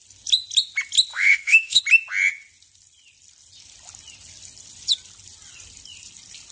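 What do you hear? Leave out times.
Male black-winged myna (white starling) singing in about eight loud bursts of fast, repeated chattering notes and trills, with short pauses between them, over a faint steady sound of running water.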